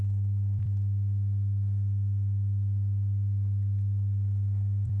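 Steady low electrical hum: one deep, unchanging tone with fainter overtones above it, and nothing else.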